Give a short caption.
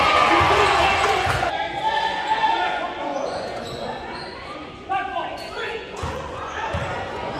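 Basketball being dribbled on a hardwood gym floor during a game, with the constant chatter and shouts of spectators and players echoing in a large hall.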